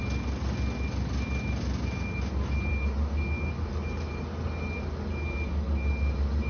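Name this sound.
bus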